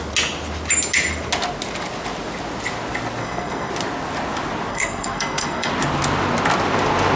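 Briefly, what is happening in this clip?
Ratchet wrench clicking in several short runs as the camshaft bearing cap bolts on a Toyota 3S-FE cylinder head are snugged down evenly, the stage before final tightening that keeps the camshaft from cocking in its bearings.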